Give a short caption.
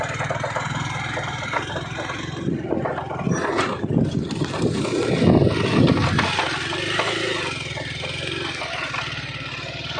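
A motor vehicle's engine running steadily, with mixed outdoor noise over it.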